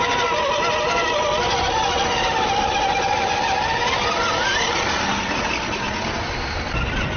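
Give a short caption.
Reely Freemen 1:10 electric RC crawler driving through mud, its electric motor and gears whining.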